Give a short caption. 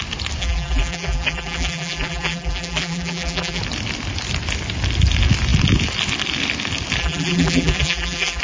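Diced potatoes sizzling in hot oil in a wok.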